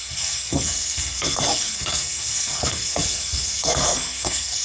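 Sliced onions sizzling as they fry in hot oil with a ginger-garlic and spice masala in a non-stick wok, while a spatula stirs them. The sizzle picks up about half a second in, and the spatula scrapes the pan every half second or so, loudest near the end.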